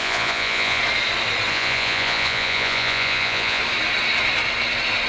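HO-scale model train rolling past with a string of bi-level commuter coaches: a steady whirring rattle of metal wheels on the track and the locomotive's drive.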